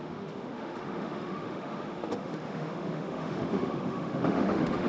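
Steady factory-floor machinery noise with a faint high whine, a single click about two seconds in, and a louder clatter near the end.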